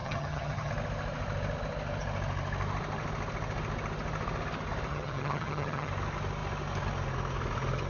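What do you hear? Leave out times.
Diesel engines of a farm tractor and a JCB backhoe loader running steadily.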